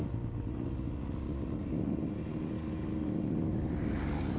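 Off-road vehicle engine running steadily, with a dense low rumble, as the vehicle drives along a gravel road. A rush of higher hiss rises near the end.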